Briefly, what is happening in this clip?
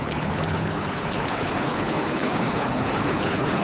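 City street traffic.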